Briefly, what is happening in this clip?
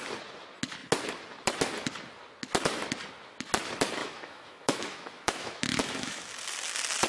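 Consumer firework cakes firing in rapid succession: a dense run of sharp launch thumps, bangs and pops.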